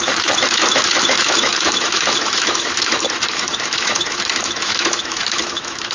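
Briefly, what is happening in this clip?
About ten quick hammer blows on a leather boot sole over an iron last.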